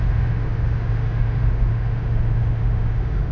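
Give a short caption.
Steady in-cabin driving rumble of a 1970 Buick Estate Wagon at highway speed: its 455 V8 and tyres on the road, deepest in the low end.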